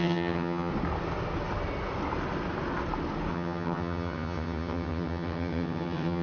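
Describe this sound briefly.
Volkswagen Atlas SUV's 3.6 L VR6 engine, fitted with a resonator delete, running steadily as the vehicle drives off-road, with a couple of light knocks.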